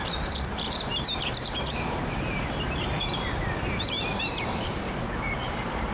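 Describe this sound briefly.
Songbirds chirping in several short bursts over a steady outdoor background noise.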